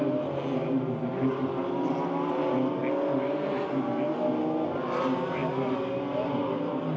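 Several GT4 race car engines running at once on track, loud and steady. Their notes at different pitches overlap and drift slightly up and down.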